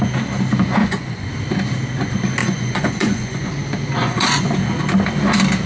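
Iron wire being threaded through and twisted on a plastic bucket lid: scattered clicks and scrapes of wire against plastic, a few sharper ones near the end, over a steady low hum.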